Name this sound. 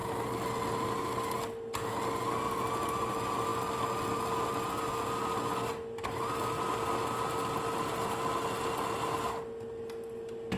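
food chopper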